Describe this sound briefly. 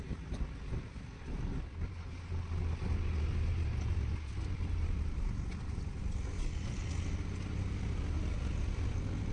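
Motor vehicle on the move: a steady low engine hum under road and wind noise.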